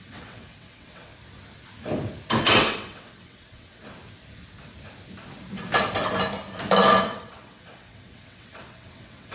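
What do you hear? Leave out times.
Dishes and utensils clattering in a kitchen.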